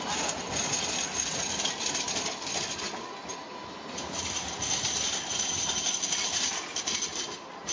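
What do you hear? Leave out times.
Alstom Citadis X05 light rail tram running past close by, its wheels rolling on the rails, with a thin high whine that comes and goes.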